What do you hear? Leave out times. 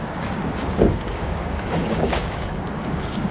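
Rowing single scull under way: wind rumbling on a boat-mounted microphone.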